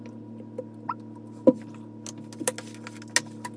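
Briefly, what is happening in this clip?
Scattered light clicks and taps of plastic paint bottles and a plastic measuring cup being handled on a padded table while white acrylic paint is poured. A steady low hum runs underneath.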